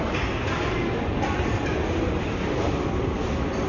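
Steady low rumble of a large indoor hall's ambience, with faint light ticks scattered through it.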